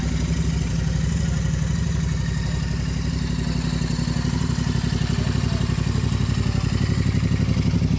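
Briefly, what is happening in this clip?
Royal Enfield Interceptor 650's parallel-twin engine idling steadily.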